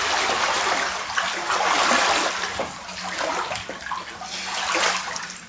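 Pool water sloshing and splashing around a swimmer wading through it, a steady wash that swells twice.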